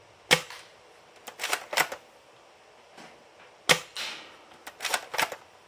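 Gang Jiang M24 bolt-action gel blaster fired twice, about three and a half seconds apart. Each sharp shot is followed about a second later by a quick cluster of clacks as the bolt is cycled for the next shot.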